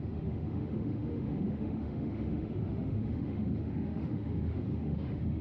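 R68A subway train in motion, a steady low rumble of wheels on rail.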